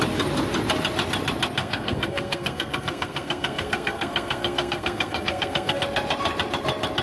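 Hydraulic rock breaker on a Volvo crawler excavator hammering rock in a fast, even series of sharp blows, about eight a second, over the machine's diesel engine running. The hammering starts about a second in and stops shortly before the end.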